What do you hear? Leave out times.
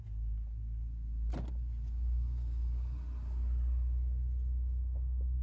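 Clicks, taps and knocks of hard plastic engine-bay parts being unscrewed with an Allen key and handled.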